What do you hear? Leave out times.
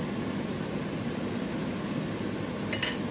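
Steady mechanical hum and hiss, like a running fan.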